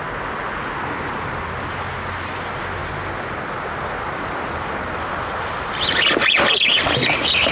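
Spinning reel cranked hard with rattling and clicking as the rod is struck on a possible bite, starting about five and a half seconds in after a stretch of faint steady outdoor hiss.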